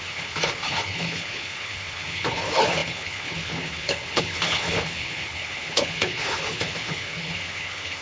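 Moong dal bhallas deep-frying in hot oil with a steady, low sizzle, while a slotted metal spatula stirs and turns them, clicking against the metal kadhai about eight times.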